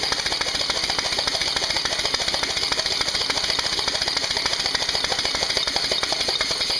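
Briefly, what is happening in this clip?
Briggs & Stratton lawnmower engine converted to run on compressed air, running fast with a rapid chatter of air puffs from its open exhaust over a steady hiss of escaping air, since the engine still leaks.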